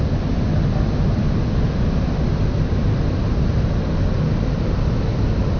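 Waterfall's falling water rushing as a loud, steady wash of noise.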